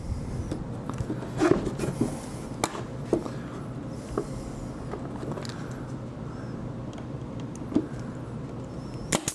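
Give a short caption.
Pneumatic brad nailer shooting brads into western red cedar boards: a series of sharp shots at irregular intervals, some in quick pairs.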